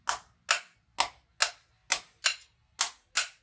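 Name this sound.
hammer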